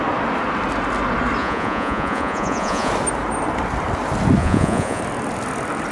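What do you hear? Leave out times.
Trice XL recumbent tricycle rolling along the road: a steady rolling hiss from the tyres and drivetrain.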